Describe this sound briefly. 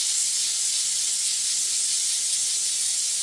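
Gas torch burning with a steady hiss as its blue flame heats a steel exhaust tube red hot for hand bending.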